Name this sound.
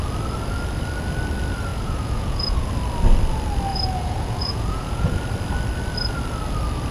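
siren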